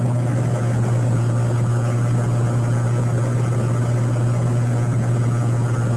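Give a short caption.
1989 Arctic Cat Jag 340 snowmobile's two-stroke twin engine, heard from on board, running at a steady pitch while cruising.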